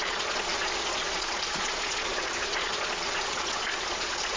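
Fish stew of fried fish in red pepper sauce sizzling in its pot, the oily sauce crackling steadily with many small pops as it simmers.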